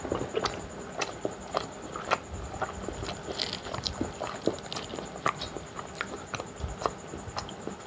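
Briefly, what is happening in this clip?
Close-miked chewing and mouth sounds of a person eating luchi with mutton curry by hand: soft wet smacks and clicks at an irregular pace.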